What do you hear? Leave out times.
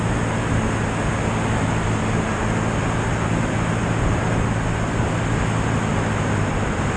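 Light aircraft in flight, heard from a wing-mounted camera.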